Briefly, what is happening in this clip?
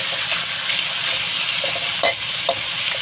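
Ground pork sizzling in a wok as its own water cooks off, with short metallic clicks and scrapes of a steel spatula against the wok at irregular moments as the meat is stirred and pressed.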